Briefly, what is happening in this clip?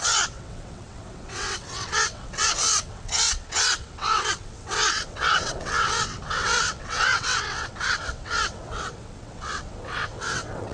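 Ravens calling.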